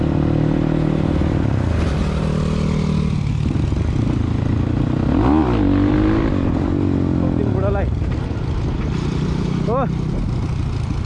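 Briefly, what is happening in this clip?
Dirt bike engine running while riding, a steady drone that rises and falls in pitch a few times as the throttle changes.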